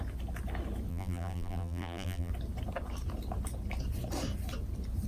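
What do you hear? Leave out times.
Golden retriever licking and sniffing at steak scraps on the floor: irregular wet licking and smacking clicks with a few short sniffs, over a steady low hum.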